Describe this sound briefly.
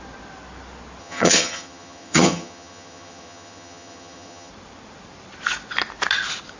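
Metal parts of an old manual typewriter being handled and fitted by gloved hands: scattered small clicks and short scrapes.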